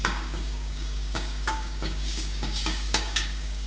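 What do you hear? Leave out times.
A steel slotted ladle stirring a ground curry leaf paste frying in oil in a stainless-steel kadai: irregular metal-on-metal scrapes and clicks, about a dozen, over a steady sizzle.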